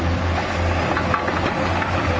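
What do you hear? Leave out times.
Komatsu PC210 hydraulic excavator's diesel engine running under digging load.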